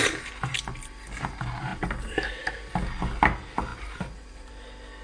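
Handling noise from a handheld phone: a run of light irregular taps and rustles lasting about four seconds.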